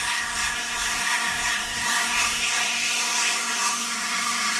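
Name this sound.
rotary tool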